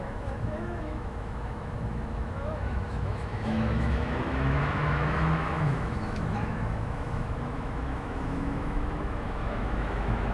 Uintah Street, Colorado Springs, CO, USA - Bluegrass and Traffic
Recorded from 315 Uintah. People were playing bluegrass across the street.